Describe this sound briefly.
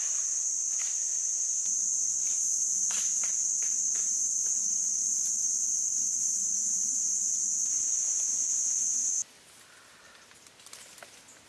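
Cicadas droning in one steady high-pitched buzz that grows louder in steps.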